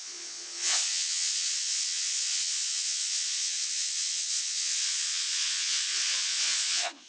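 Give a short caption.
Pressure cooker venting steam under its weight valve: a softer hiss builds.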